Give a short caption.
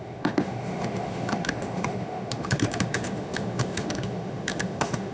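Computer keyboard typing: a few separate clicks.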